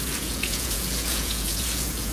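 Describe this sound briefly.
Water from a garden hose spraying onto a dog's wet coat and splashing on a tiled floor, a steady hiss with small spatters.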